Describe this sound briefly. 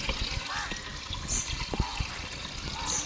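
Dark basil and bael leaf extract poured from a steel bucket into a blue plastic drum: a steady splashing stream of liquid falling onto liquid.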